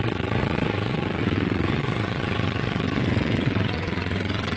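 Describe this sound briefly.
Small motorcycle engine running steadily, with a rapid low chugging pulse.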